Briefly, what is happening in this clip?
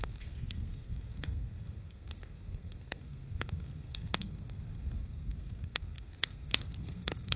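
Fire crackling, with sharp pops at irregular intervals and a few louder snaps, over a low steady rumble.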